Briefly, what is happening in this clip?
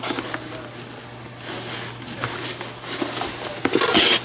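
Green baseball-glove lace being threaded through the lacing holes of a leather glove and pulled by hand: soft rubbing and handling noise.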